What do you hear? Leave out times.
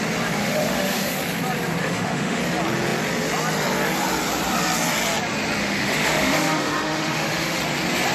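Several 358 modified dirt-track race cars, small-block V8 engines, running hard as the pack laps the track. The engine note rises and falls continuously.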